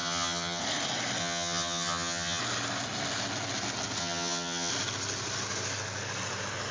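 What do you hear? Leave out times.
Diesel locomotive hauling a passenger train past at speed.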